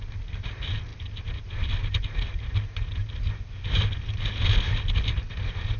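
Wind buffeting a helmet-mounted camera's microphone as a steady, uneven low rumble, with scratchy rustling and small clicks over it, a little louder about three and a half seconds in.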